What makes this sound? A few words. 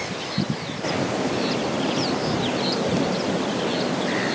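bird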